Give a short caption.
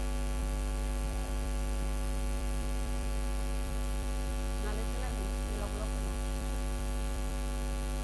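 Steady electrical mains hum with a stack of even overtones, unchanging throughout.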